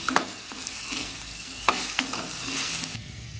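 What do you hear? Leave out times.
Potato strips frying in hot oil in a wok, sizzling, while a steel spoon stirs them and clicks and scrapes against the pan.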